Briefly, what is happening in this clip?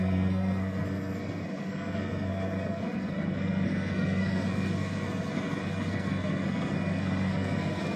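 Kubota DC-70 Pro combine harvester running steadily under load while cutting and threshing rice.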